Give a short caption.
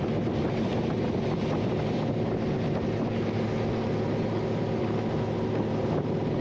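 Suzuki 300 V6 outboard running at a steady cruise with the boat on plane, a steady engine drone.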